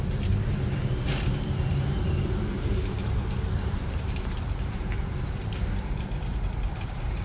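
Loaded metal shopping cart rolling over a concrete sidewalk, its wheels giving a steady low rattling rumble with scattered faint clicks.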